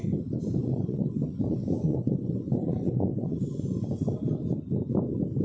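Steady low rumbling background noise, like wind on the microphone, with a few faint scratches of a marker writing on a whiteboard.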